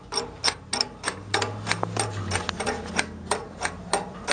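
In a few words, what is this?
gas pedal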